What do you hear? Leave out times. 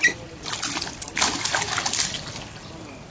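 A hooked fish splashing and thrashing at the surface of a pond as it is pulled toward the bank on the line, in a string of short, sharp splashes.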